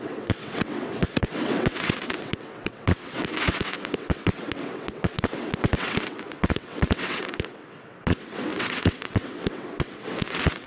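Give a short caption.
Lesli 'Pulp Fiction' firework battery firing shot after shot: hissing launches and crackling star bursts overlap.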